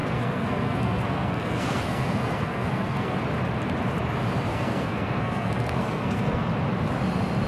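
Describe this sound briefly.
Steady rushing background noise outdoors, even and unbroken, with a few faint clicks.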